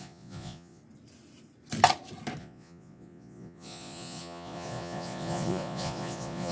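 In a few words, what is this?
water faucet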